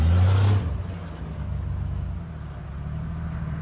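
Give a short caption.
Off-road vehicle's engine working over rough ground, its low note rising and falling with the throttle.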